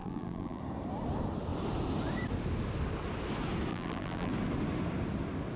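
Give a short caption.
Ocean surf washing up a sandy beach.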